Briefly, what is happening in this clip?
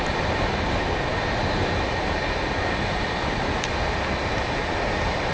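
Passenger train running at speed, heard from inside the carriage: a steady rolling rumble and rush of the wheels on the track, with a faint steady high whine.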